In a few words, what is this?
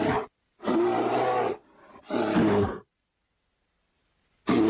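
bear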